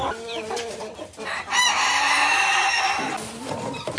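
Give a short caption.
Chickens clucking.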